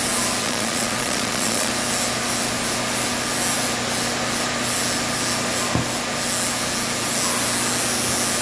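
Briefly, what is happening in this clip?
Cordless electric pet clipper running steadily with a constant hum while shaving a cat's matted coat.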